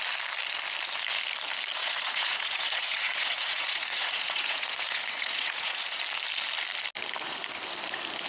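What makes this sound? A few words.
frying food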